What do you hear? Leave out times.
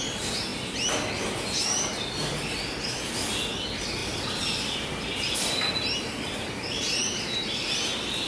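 Canaries chirping and trilling in a flight cage, many short calls overlapping without a break.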